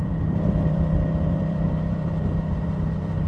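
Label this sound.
motorcycle engine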